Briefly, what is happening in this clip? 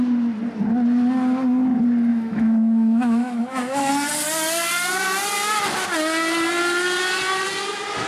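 Ferrari FXX Evoluzione's V12 engine at high revs on track.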